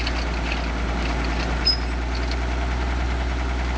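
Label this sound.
circular sawmill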